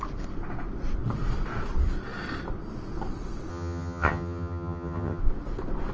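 Hands handling a sealed cardboard trading-card hobby box, its surface rubbing and rustling against the fingers, with a sharp tap about four seconds in.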